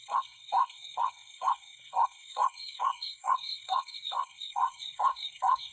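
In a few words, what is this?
animal call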